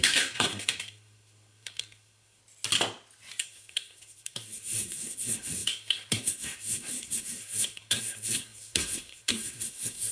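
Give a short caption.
A hand brayer rolled and rubbed quickly back and forth over paper laid on a painted plate, pressing the paper down to lift the paint. A couple of louder knocks come first.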